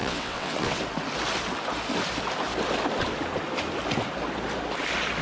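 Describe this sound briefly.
Shallow river rushing over stones, with splashing of feet wading through it and wind on the microphone.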